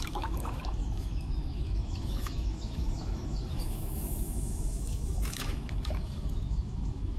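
Flooded creek water running and trickling steadily, with a few sharp clicks scattered through, the strongest about five seconds in.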